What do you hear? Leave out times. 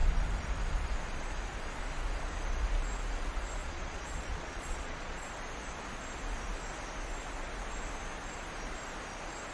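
Heavy, steady rain.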